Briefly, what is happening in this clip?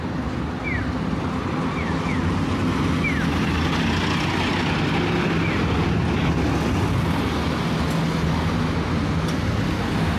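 Road traffic on a street: a steady engine hum.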